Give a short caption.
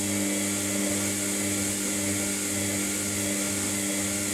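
Samsung WF80 front-loading washing machine running with a steady motor hum as the drum turns at slow spin speed, the laundry pinned against the drum wall.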